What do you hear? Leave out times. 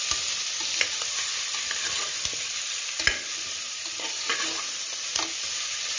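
Sliced onions, garlic and whole spices sizzling steadily in hot oil in an aluminium pressure cooker as they sauté soft. A steel skimmer ladle stirs them and scrapes and clicks against the pot now and then.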